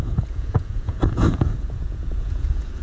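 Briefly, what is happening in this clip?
Water sloshing and splashing irregularly as a landing net is lowered into the lake to release a fish, with a few sharp splashes and knocks, over a low rumble of wind on the microphone.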